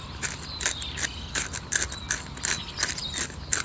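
Pepper mill grinding peppercorns: a steady run of short, sharp grinding clicks, about three a second.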